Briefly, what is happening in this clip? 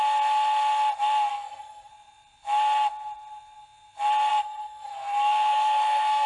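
Sampled multi-chime steam locomotive whistle from a Soundtraxx Tsunami 2 'Big Steam' sound decoder, played through a small iPhone 4 speaker in an HO model.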